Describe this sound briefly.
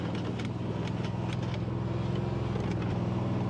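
Engine of a small ridden vehicle running steadily under way, with scattered clicks over it.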